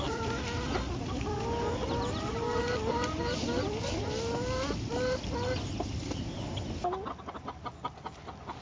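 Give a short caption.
Chickens clucking, many short calls one after another.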